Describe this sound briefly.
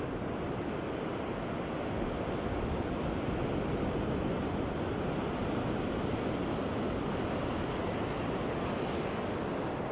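Surf washing onto a sandy beach with wind buffeting the microphone, a steady rushing noise.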